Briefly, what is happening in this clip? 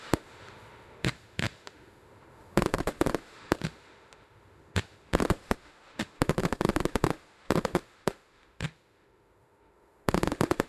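Professional display fireworks going off: aerial shells and comets bursting in many sharp bangs.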